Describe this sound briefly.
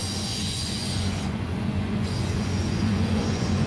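Double-stack container train's well cars rolling past: steady wheel-on-rail rumble with a hum.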